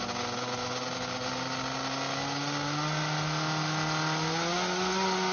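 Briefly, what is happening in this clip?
A newly built two-stroke racing engine in a mini grasstrack bike, running at a fast idle.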